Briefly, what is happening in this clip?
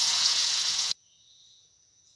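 Chicken pieces deep-frying in hot oil in a kadai: a steady loud sizzle with scattered sharp pops.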